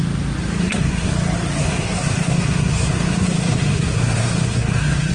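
A steady low engine rumble, with a single short sharp click about half a second in.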